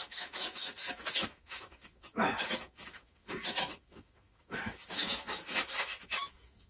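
A spanner working bolts on a steel engine-mounting bracket, likely a ratchet spanner: quick rasping strokes of about five a second in bursts, with short pauses between.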